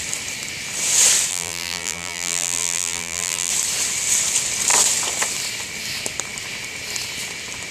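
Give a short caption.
Bamboo burning in a bonfire, crackling with scattered sharp pops as heated bamboo stalks burst.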